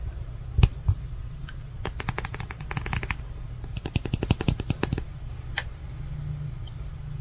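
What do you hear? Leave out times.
Close, quiet handling of a lip gloss tube and its plastic packaging. A few sharp clicks and a brief rustle come first.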